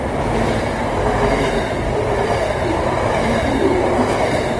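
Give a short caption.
Double-stacked container freight train rolling past: a steady rumble and rattle of wagon wheels on the rails, with clicking as the wheels cross rail joints.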